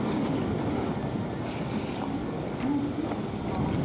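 Steady outdoor street noise with wind rumbling on the microphone, and a faint distant voice briefly about three seconds in.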